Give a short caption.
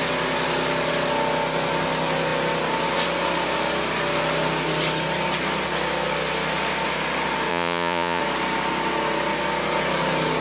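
Small engine running steadily at a constant speed, a continuous mechanical hum with several steady tones.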